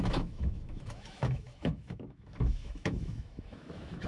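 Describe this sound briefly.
Rustling, clicks and several sharp clunks of someone moving about inside a parked Honda N-VAN and getting out of it, with door and interior trim sounds.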